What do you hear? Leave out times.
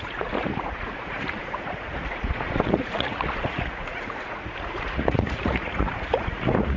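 Sea kayak being paddled over choppy sea water: irregular splashes and drips from the paddle and water lapping around the hull, with wind rumbling on the microphone.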